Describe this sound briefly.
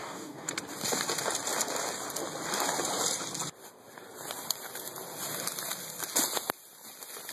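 Dry grass or reed stems rustling and crackling as someone pushes through them, with many short clicks and scrapes. Several brief quieter pauses.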